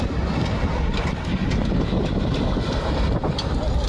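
Open-top off-road jeep engine running as it drives along a dirt track, with wind rumbling on the microphone.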